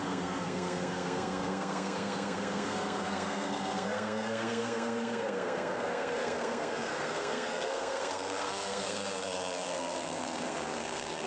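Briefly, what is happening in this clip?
Several speedway motorcycles, single-cylinder 500 cc methanol-burning racing engines, running hard together in a race, their pitch rising and falling over and over as the riders throttle on and off.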